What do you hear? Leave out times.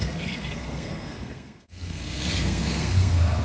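Busy street ambience: a steady low rumble of traffic with people talking in the background.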